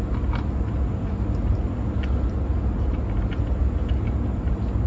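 Steady low hum of a Nakamichi 680ZX cassette deck's tape transport running in play, with a few faint light clicks of handling.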